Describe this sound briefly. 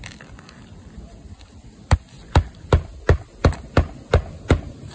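Claw hammer striking on an asphalt shingle roof.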